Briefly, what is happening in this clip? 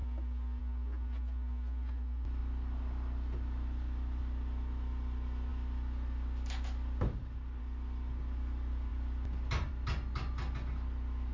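Wood-Mizer LT15 Wide sawmill engine idling steadily.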